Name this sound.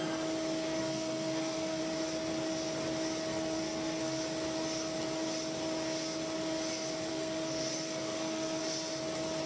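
CNC milling machine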